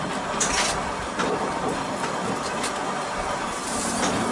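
Volk's Electric Railway car running along its narrow-gauge track: a steady rumble of wheels on rail with a low hum, and sharp clicks about once a second as the wheels cross rail joints.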